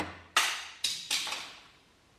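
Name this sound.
toy car track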